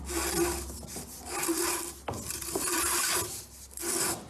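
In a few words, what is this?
cable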